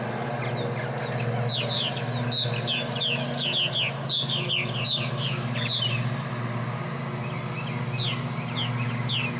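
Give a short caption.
A flock of purple martins calling in flight: many quick, falling chirps in overlapping chatter, over a steady low hum.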